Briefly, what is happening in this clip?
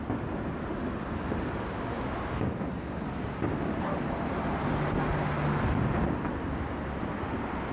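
Fireworks display.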